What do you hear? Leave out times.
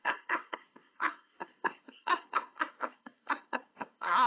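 A woman laughing at the dog: a quick run of short breathy giggles.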